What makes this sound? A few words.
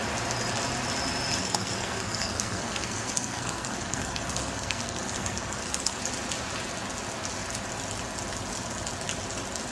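train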